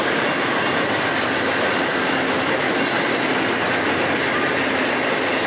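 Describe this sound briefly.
Amtrak Superliner bilevel passenger cars rolling past as the train pulls out of the station, giving a steady rumble of wheels on rail that holds level throughout.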